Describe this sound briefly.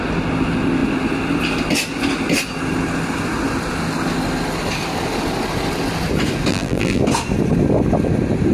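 Duewag BR628 diesel multiple unit with its engine running in a steady drone.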